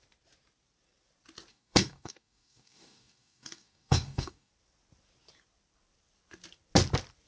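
A flipped bottle landing on carpet: three dull thuds about two to three seconds apart, with a few fainter knocks between them.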